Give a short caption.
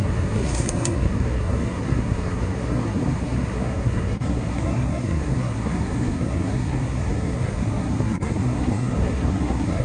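Steady low road rumble of a car driving at speed, heard from inside the cabin: tyre and engine noise with wind.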